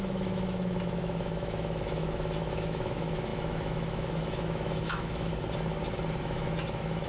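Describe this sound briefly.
Tractor diesel engine running steadily while pulling an eight-bottom moldboard plow through the soil, with the rush of dirt turning over the plow bottoms; the plow is a light load, so the engine is not working as hard as when subsoiling.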